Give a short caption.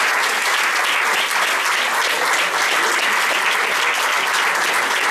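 Audience applauding, a dense, steady round of clapping.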